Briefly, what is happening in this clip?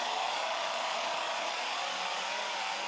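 Supercharged engines of a multi-engine modified pulling tractor running loudly, the pitch wavering up and down as they are revved.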